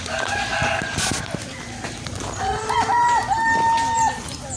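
A rooster crowing: a fainter call near the start, then a long, louder crow in the second half.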